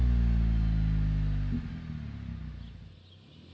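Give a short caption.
Modified 2008 Dodge Avenger revved through its twin-tip modified exhaust while parked.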